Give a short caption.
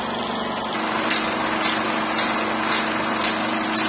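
Bell & Howell 1592 16mm sound film projector running, a steady mechanical whirr of motor and film transport.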